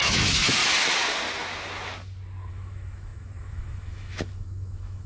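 Estes D12-3 black-powder model rocket motor igniting and burning with a loud rushing hiss that lasts about two seconds, then fades as the rocket climbs away. Near the end comes one faint sharp pop: the ejection charge firing to deploy the parachute.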